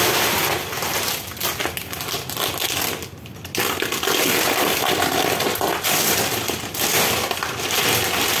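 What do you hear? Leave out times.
Packaging crinkling and rustling as it is handled while a diamond-painting kit is taken out.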